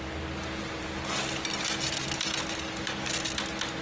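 Small stone beads clicking and rattling against a perforated metal hand sieve as they are shaken and sifted, scattered clicks starting about a second in with a few louder ticks. A steady low hum runs underneath.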